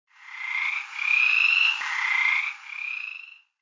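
A frog croaking four times in a row, each call a short, slightly rising tone, with the second call the loudest. There is a faint click about halfway through.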